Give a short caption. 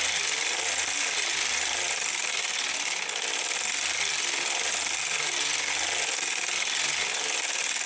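Tru-Knit hand-cranked circular sock machine with ribber running steadily, its cam ring turning and the cylinder and ribber needles clattering through the cams as it knits knit-one-purl-one ribbing.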